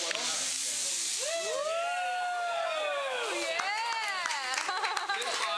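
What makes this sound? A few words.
flambé flame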